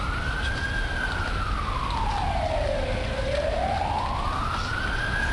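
Siren wailing: one tone slowly rising and falling, peaking about a second in and again near the end, over a steady low rumble.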